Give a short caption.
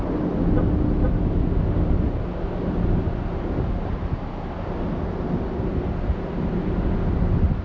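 Car on the move: steady engine and road noise, with faint engine tones that rise and fall a little.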